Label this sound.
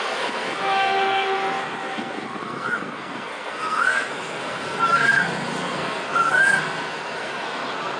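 diesel locomotive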